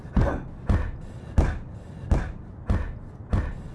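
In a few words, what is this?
thumps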